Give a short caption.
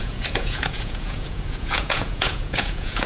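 A deck of tarot cards being shuffled by hand: a quiet run of irregular card riffles and slaps.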